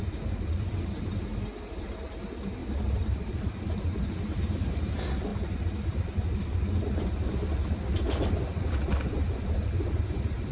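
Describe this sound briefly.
Truck engine and road noise heard from inside the cab while driving.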